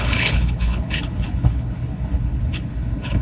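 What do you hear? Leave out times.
Scissors snipping through paper to cut out a small corner square.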